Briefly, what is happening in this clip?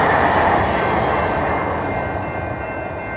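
A train passing close by on the rails.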